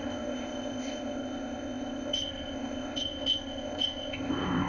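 Steady hum of a Haas CNC mill running, with four short high beeps from its control panel's keys as they are pressed. Near the end a falling whine sets in.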